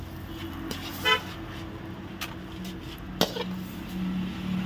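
Road traffic beside a street-food stall, with a short vehicle horn toot about a second in. A single sharp clank comes near the middle, and a low engine hum rises in the second half over a steady low drone.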